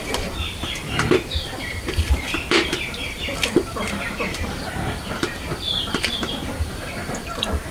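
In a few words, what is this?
vegetable snapping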